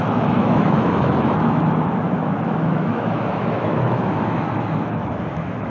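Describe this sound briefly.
Road traffic: cars passing on a street.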